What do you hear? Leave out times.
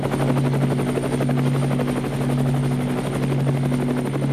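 Helicopter running: a steady low engine hum under a fast, even rotor chop.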